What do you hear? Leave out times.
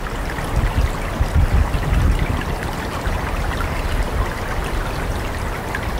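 Running water.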